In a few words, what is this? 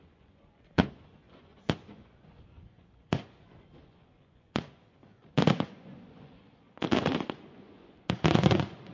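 fireworks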